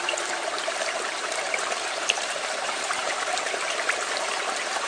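Steady rush of flowing water with scattered tiny drip ticks. A singing bowl's ringing tone carries on for a moment at the start, then stops.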